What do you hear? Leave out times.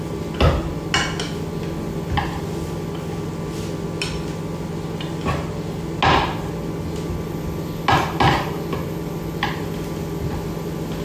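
A cooking utensil clacking against a frying pan while shredded pork floss is stirred.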